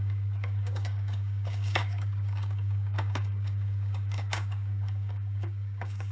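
Thin clear plastic case of compound jars being handled: scattered sharp clicks and crinkles of the plastic as a plastic-lidded jar is slid in and the case is turned over, the loudest click a little after one and a half seconds in. A steady low hum runs underneath.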